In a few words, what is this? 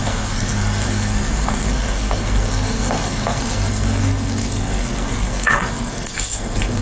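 frying egg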